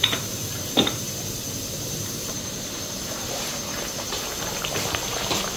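Sweet flour-and-jaggery tikkis frying in a pan: a faint steady sizzle, with small crackles in the second half. Two sharp clicks come about a third of a second and half a second in.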